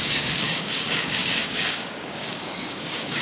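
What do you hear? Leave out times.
A cloth wiping down a wardrobe shelf: repeated hissing rubbing strokes, with a few light knocks against the shelf.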